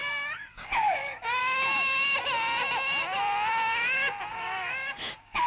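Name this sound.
woman crying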